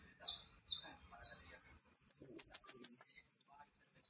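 Caged songbird singing: a string of short, high, falling whistled notes, breaking about one and a half seconds in into a fast, even trill that runs for about two seconds before returning to the separate falling notes.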